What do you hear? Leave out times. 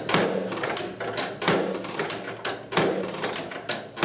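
A series of sharp knocks and clicks.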